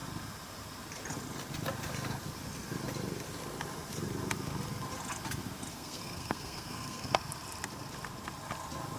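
A cat purring: a low rumble that swells and fades with each breath, with faint scattered clicks.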